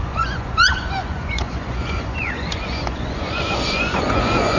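Birds chirping with short, sliding calls and a trill. From about three seconds in comes the wavering whine of a Traxxas Rustler RC truck's electric motor, growing louder as the truck runs towards the microphone over grass with its speed governor set a little over three-quarters.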